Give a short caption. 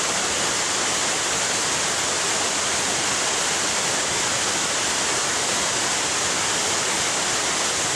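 Florence Falls waterfall rushing: a steady, unbroken hiss of falling water that does not change.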